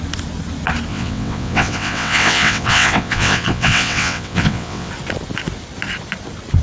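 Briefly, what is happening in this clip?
Scattered small clicks and knocks of a Xuron Midget Diagonal Plier being handled, opened, closed and set down.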